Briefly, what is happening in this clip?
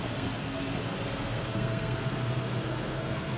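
Airbus A350-900 airliner during pushback: a steady, even jet hiss with a faint low hum.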